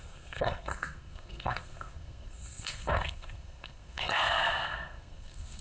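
A few scattered light taps and knocks of tableware, among them a small glass shot glass set down on the wooden table. About four seconds in comes a brief crinkly rustle as a disposable plastic glove is pulled on.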